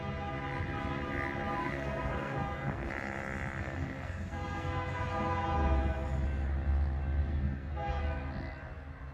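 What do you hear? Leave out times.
Great Lakes Central Railroad locomotive air horn sounding the warning for a road crossing as the train approaches: several long blasts.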